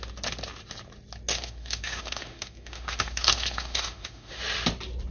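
Adhesive vinyl being weeded from its backing sheet with a craft knife: irregular crackling and crinkling as the waste vinyl is lifted and peeled, over a low steady hum.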